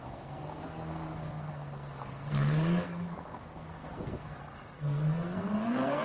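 Ferrari 458 Spider's V8 engine at low revs, blipped once about two and a half seconds in, then accelerating hard from about four and a half seconds in with its pitch climbing steeply; the acceleration is the loudest part.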